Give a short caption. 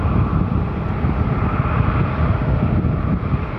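Aircraft engine noise heard from the ground, a steady rumble with slow swells.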